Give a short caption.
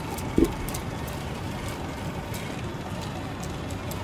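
Electric RC crawler modelled on a Mercedes G-Class driving through mud and shallow water, its motor giving a faint steady whine over a constant hiss.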